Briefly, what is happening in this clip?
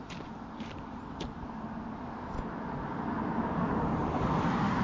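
A road vehicle passing by.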